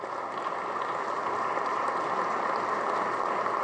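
Audience applauding: a steady clatter of many hands clapping that grows slightly louder.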